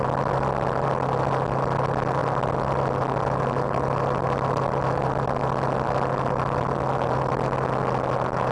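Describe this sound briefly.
Steady road noise and engine hum of a vehicle cruising through a road tunnel, an even rushing noise with a steady low hum underneath, unchanging throughout.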